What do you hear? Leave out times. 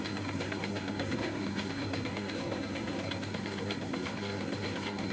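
1942 South Bend 9-inch lathe running steadily on its flat-belt drive, with a steady motor hum and a thin high whine, while it machines a car A/C compressor pulley held in the chuck.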